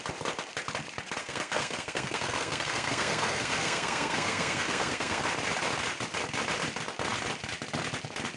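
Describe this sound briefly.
Firecrackers and fireworks going off in a dense, continuous run of rapid crackling bangs.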